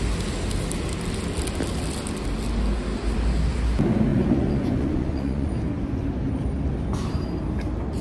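Steady rumble of city road traffic, growing slightly louder about three and a half seconds in.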